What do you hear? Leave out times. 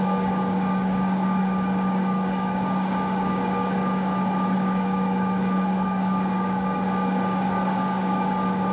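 Cabin noise inside a Bombardier CRJ-900LR on the ground.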